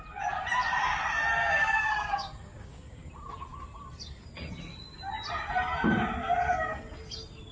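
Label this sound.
rooster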